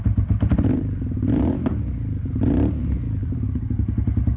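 Suzuki SV V-twin motorcycle engine running through an aftermarket exhaust, with rapid, even firing pulses, revved up briefly twice, at about one and a half seconds and at about three seconds.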